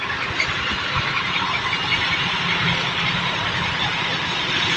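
Massey Ferguson 240 tractor's diesel engine running as the tractor moves along the road. A steady rushing noise sits over the engine's low rumble.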